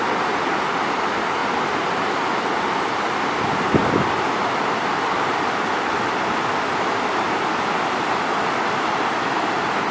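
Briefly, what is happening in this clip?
Mountain stream cascading over boulders: a steady, even rush of white water.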